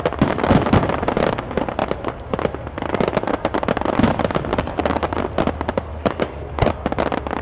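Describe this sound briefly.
Aerial fireworks display: a continuous barrage of shell bursts and crackling stars, many sharp bangs in quick succession without a pause.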